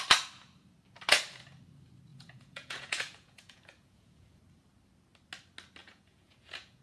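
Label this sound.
toy blaster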